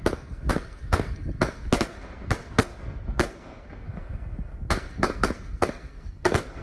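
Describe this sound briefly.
Hypnotic firework battery firing a run of sharp bangs.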